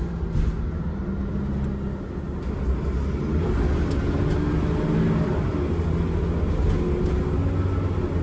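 Cummins ISCe 8.3-litre diesel engine and ZF Ecomat gearbox of a Transbus Trident double-decker, heard from inside the lower saloon while the bus is under way. The engine gets louder about three to four seconds in, pulling harder, and eases off near the end.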